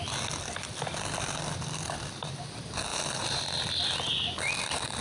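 Clear plastic bag crinkling and rustling as it is handled over grass, with sharp crackles throughout and a louder stretch in the second half.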